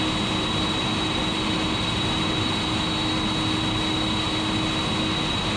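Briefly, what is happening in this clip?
Boeing 747-400's General Electric CF6 turbofans running at idle after engine start: a steady, loud rush with a high whine over it and a lower steady hum.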